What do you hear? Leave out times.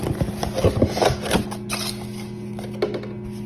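Cardboard toy box being handled and opened by hand.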